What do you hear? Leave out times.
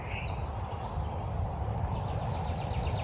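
Small woodland birds singing and calling, short chirps and trills coming on and off throughout, over a steady low background rumble.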